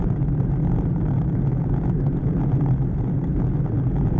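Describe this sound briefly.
Steady, loud rush of wind over a bicycle-mounted camera's microphone at about 35 km/h, mixed with the road bike's tyre noise on the asphalt.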